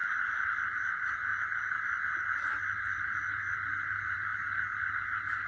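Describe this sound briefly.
Night insect chorus: a dense, steady chorus of calling insects.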